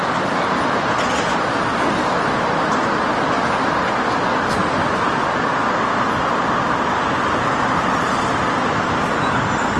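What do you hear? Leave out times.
Steady hum of city street traffic heard from high above, a continuous wash of engines and tyres.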